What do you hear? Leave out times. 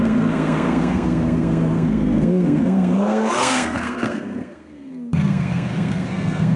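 Several sports car engines revving and accelerating away one after another, the engine pitch climbing and dropping again and again. The sound breaks off abruptly a few times as one car gives way to the next.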